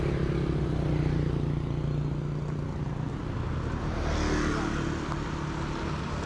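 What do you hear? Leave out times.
Street traffic: motor vehicles passing one after another, their engines swelling and fading as each goes by, with a steady hum of the street underneath.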